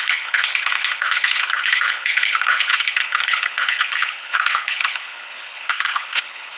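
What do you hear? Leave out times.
Fast, continuous typing on a mechanical keyboard, a dense run of overlapping key clacks.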